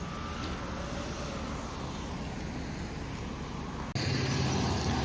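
Road traffic on a town street: a steady low rumble of passing cars. The sound cuts abruptly to a louder, steadier rumble about four seconds in.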